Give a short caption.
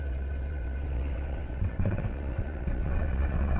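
Steady low machine hum with a few fainter steady higher tones, typical of aquarium pumps heard through the water.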